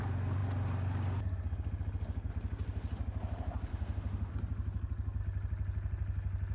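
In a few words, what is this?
ATV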